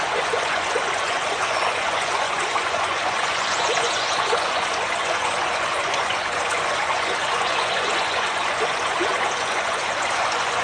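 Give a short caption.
Lake water splashing and lapping in small choppy waves, a steady rushing wash with small scattered splashes.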